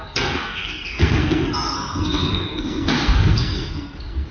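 Small balls hitting and bouncing on a sports-hall floor, three sharp hits that echo through the large hall, with short high squeaks between them.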